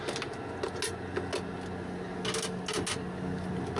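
Scattered sharp clicks and light knocks of an e-bike rack battery's hard casing being handled and worked open once its screws are out, the loudest about a second in.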